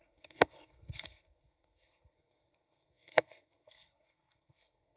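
Scandi-ground knife cutting food, the blade knocking sharply on the cutting surface twice, about a second and three seconds in, with a few softer knocks and rustles between.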